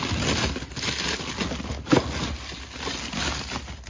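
Plastic packaging of frozen food crinkling and rustling as packages are shuffled around inside a chest freezer, with one sharp knock about two seconds in.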